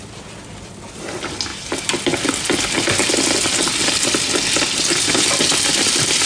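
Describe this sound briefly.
Dough pastries frying in hot oil.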